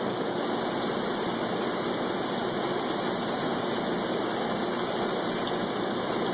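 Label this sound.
pouring water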